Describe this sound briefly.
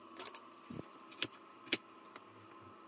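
Kitchen knife cutting artichoke hearts on a wooden cutting board: several sharp knocks of the blade against the board, spaced irregularly.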